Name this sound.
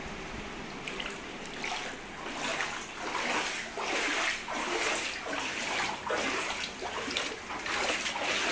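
wading footsteps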